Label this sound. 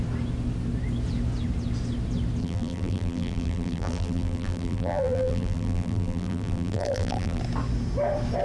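dog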